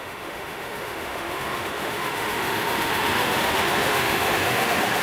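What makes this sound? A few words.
motorcycle engine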